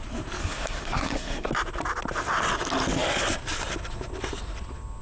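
Handling noise as the recording device is moved about: scattered light clicks and short bursts of rustling, busiest in the middle, dying down near the end.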